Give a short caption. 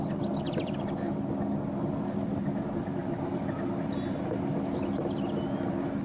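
John Deere 6215R tractor's six-cylinder diesel engine running steadily as it drives across the field with a fertiliser spreader.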